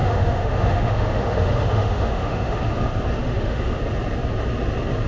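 Steady low rumble of city street background noise, with a faint even hum over it.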